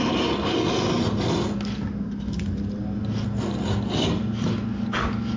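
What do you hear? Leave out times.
Hand router plane skimming the floor of a dado in a softwood board down to its final depth, its blade shaving the wood in short scraping strokes.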